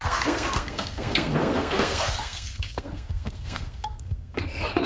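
Bathwater sloshing and splashing in a tub, strongest in the first couple of seconds, followed by a few lighter, shorter water sounds.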